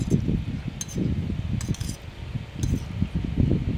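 Close-miked chewing and mouth noises of a mouthful of rice, pasta and beans, with a metal utensil clinking against a glass plate about five times, roughly once a second.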